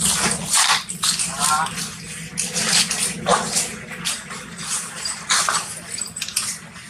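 Infant long-tailed macaque suckling at its mother's breast: a run of short wet clicks and smacks, with a few brief faint squeaks.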